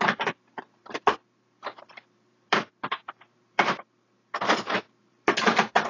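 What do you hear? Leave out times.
Plastic lipstick tubes and other makeup containers clacking and knocking together as they are handled and set down in quick succession.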